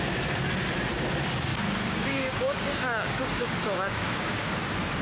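Steady background noise with indistinct voices coming in about two seconds in.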